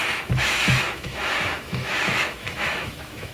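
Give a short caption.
A spatula scraping and folding stiff flour dough around a glass bowl.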